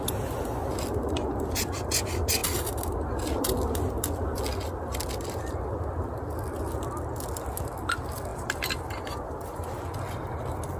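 Small clicks and scrapes of hands handling dry wood shavings and kindling while they are lit with a lighter to start a campfire. They come thickest in the first few seconds, with a few more near the end, over a steady low background rumble.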